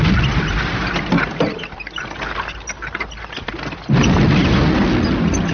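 Film battle soundtrack: two stretches of dense rumbling with sharp crackles, as of explosions and gunfire across water. Each starts suddenly, the first right at the start and the second about three and a half seconds in, with quieter crackling between.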